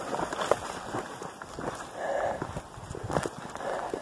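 Footsteps crunching irregularly on rocky, gravelly ground, with brush scraping against legs and clothing while walking slowly through dense sagebrush.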